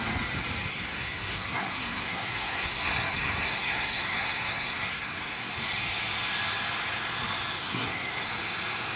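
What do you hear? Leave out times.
Canadian Pacific 2816, a Class H-1b 4-6-4 Hudson steam locomotive, approaching with its train: a steady, even noise of the working engine and moving cars.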